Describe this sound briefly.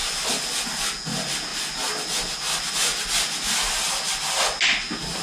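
A hand rubbing vinyl decal transfer tape down onto a car's painted door in a series of short strokes.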